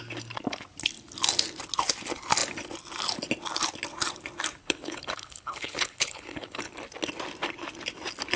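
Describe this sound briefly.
Close-miked ASMR eating: steady chewing and crunching of a burger and thick-cut fries, full of irregular crackly bite and mouth sounds.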